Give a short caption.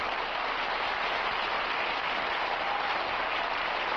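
Studio audience applauding steadily at the close of a sung ballad.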